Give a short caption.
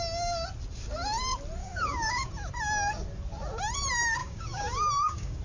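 Indian pariah dog puppies whimpering, many high wavering cries overlapping one another without a break, over a low steady hum.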